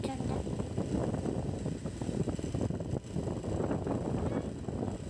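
Wind buffeting the microphone, a loud, irregular low rumble.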